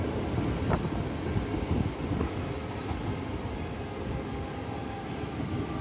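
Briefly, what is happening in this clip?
Passenger train running at speed, heard from inside the carriage: a steady low rumble of wheels on the rails, with a couple of short clicks.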